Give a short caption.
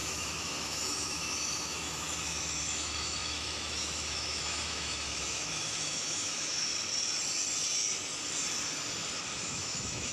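Steady drone of marine engines.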